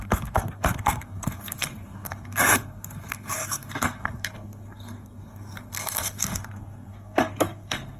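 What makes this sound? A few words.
plastic packaging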